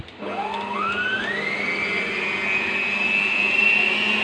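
Electric stand mixer switched on at its speed dial and whisking egg whites: a short knock from the dial, then the motor whine rising in pitch as it spins up over the first couple of seconds and settling into a steady run.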